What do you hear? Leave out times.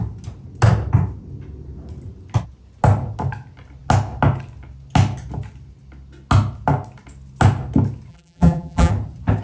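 Hazelnuts being cracked one at a time in a wooden nutcracker box.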